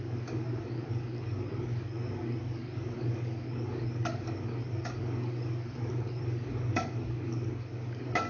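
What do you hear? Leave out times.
Steady low rumble of a gas stove burner under a steel pot of hot milk, with a few light clinks scattered through as rice-flour dough balls are dropped in by hand and the plate touches the pot.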